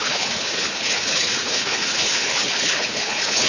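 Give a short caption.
An empty coal train's hopper wagons rolling past on a curve: steady wheel-on-rail noise with clickety-clack over the rail joints and some high wheel squeal.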